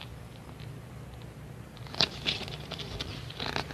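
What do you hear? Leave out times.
Pages of a small paper instruction booklet being handled and turned.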